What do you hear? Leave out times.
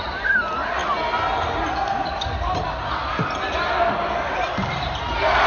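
A volleyball rally in a gym: players and spectators shouting over one another, with the thuds of the ball being hit.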